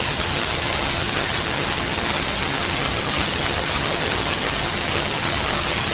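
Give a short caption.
Loud, steady static hiss with a low electrical hum beneath it, unchanging throughout; no game sounds come through it.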